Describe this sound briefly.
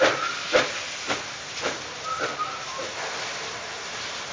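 NSWGR AD60 class Beyer-Garratt steam locomotive 6029 approaching with a train.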